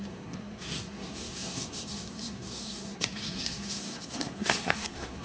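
Paper rustling and scraping with handling noise as the sheet of paper or the camera over it is moved, starting about half a second in, with a few sharp clicks in the second half. A steady low hum runs underneath.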